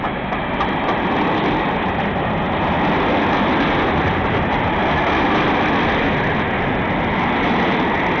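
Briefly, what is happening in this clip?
Freight wagons rolling past at close range.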